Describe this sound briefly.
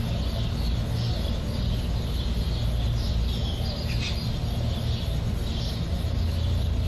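Nature ambience of many small, high chirps going on without pause over a steady low hum.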